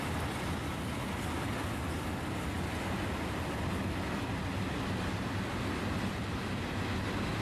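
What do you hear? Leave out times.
A long freight train's wagons rolling past, steel wheels running over the rails. The sound is loud and steady throughout.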